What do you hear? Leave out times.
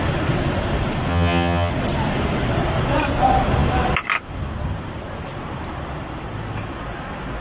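Scattered clicks and knocks of hand tools on metal as a power steering pump is being worked loose from an engine.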